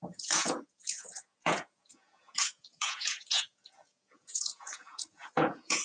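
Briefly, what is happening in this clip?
A spoon stirring a thick, sticky mixture in a glass bowl: a run of irregular squelching and scraping strokes.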